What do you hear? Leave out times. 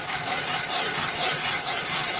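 Tomato sauce in a cast iron skillet sizzling with a steady hiss as heavy cream is poured in and whisked through, with a few short breaks.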